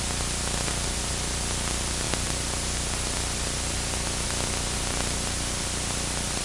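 Steady hiss with a low electrical hum under it, unchanging throughout: the noise floor of a soundtrack laid on silent home-movie film, with no other sound.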